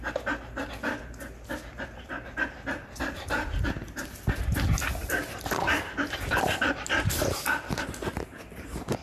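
Dog panting quickly and evenly, about three breaths a second, growing louder in the middle, with a few low thumps.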